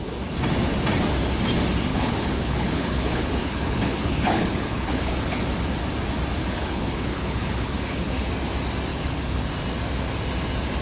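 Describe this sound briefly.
R142A subway train pulling away along an elevated steel track, a steady rumble of wheels on rails.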